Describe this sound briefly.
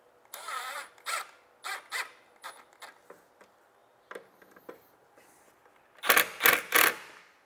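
Milwaukee M12 Fuel cordless driver running in short bursts as it drives screws that hold the soft top down.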